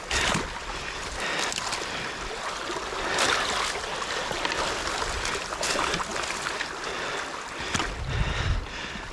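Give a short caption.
Floodwater rushing over and through a beaver dam: a steady loud rush of water.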